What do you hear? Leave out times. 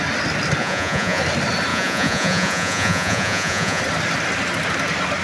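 Model freight train rolling steadily past close by: the even running noise of its cars' wheels on the track.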